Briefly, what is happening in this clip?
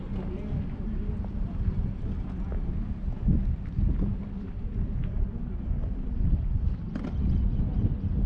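Outdoor walking ambience: a constant low rumble, people's voices, and footsteps on pavement.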